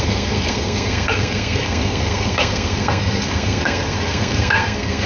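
Chicken sausage slices and chopped vegetables sizzling in a non-stick frying pan as the sausage is tipped in from a plate and stirred, with a few sharp knocks against the pan.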